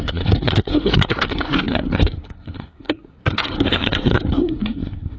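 Close, violent scuffle of wolves attacking a Jämthund (Swedish elkhound): fur and bodies brushing and knocking against the GoPro on the dog's harness, with crackling of brush and twigs, many sharp clicks and knocks, and a brief lull about halfway through.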